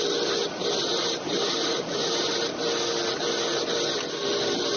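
Rusty steel trailer ball being pressed hard against the spinning wire wheel of an old Ingersoll-Rand bench grinder: a steady scraping hiss that swells and dips about every two-thirds of a second, over the motor's steady hum. Under the heavy pressure the motor barely slows, the sign that its new run capacitor is working.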